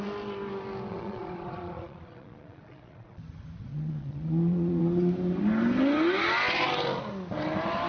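A Ferrari 458 Italia's engine fading as it drives away, then a black Lamborghini accelerating hard: its engine note climbs to a loud peak about six and a half seconds in, drops sharply with an upshift, and climbs again.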